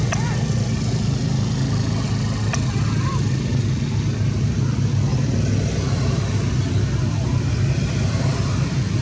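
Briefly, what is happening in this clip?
Steady low drone of motor-vehicle engines, like motorbike traffic running continuously.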